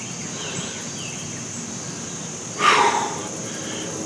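Crickets chirring steadily in a high, even band. About three seconds in, a man breathes out hard once, winded after a set of push-ups.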